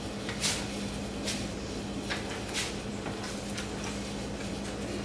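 A spoon scraping and clinking against a cooking pot as crab boil seasoning is stirred into the water, a handful of short strokes roughly a second apart, over a steady low hum.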